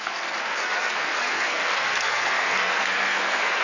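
A large audience applauding, the clapping swelling in the first moment and then holding steady.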